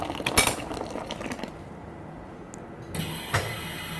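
Hot water running from a dispenser tap into a glass French press of coffee grounds, with a sharp click about half a second in.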